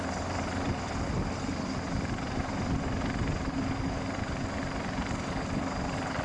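Rescue helicopter hovering, its rotor beating steadily under a faint high whine.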